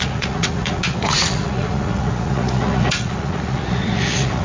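A quick run of soft kisses smacked onto a pug's head in the first second, then a brief sniff-like rustle and a couple of later clicks, over a steady low background hum.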